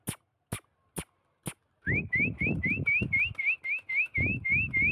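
Pigeon keeper calling his flock down. Sharp clicks come about two a second for the first second and a half. From about two seconds in, a quick run of about a dozen short rising whistles follows, about four a second.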